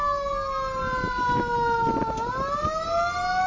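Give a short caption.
Fire truck siren wailing, two tones sweeping slowly up and down out of step with each other, heard from inside the cab.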